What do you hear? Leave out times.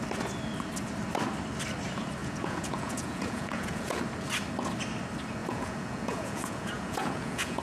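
Tennis racket hitting the ball on groundstrokes in a rally.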